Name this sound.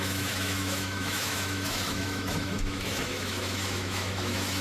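plastic bag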